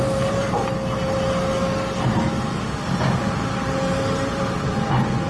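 Kobelco hydraulic excavator's diesel engine running while it digs, with a steady whine over the rumble. A few short knocks come through, the loudest near the end.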